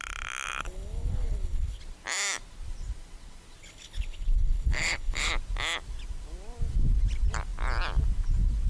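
Little raven giving a run of creaking calls: a long harsh one at the start, then short calls singly and in quick runs of two or three, some wavering up and down in pitch.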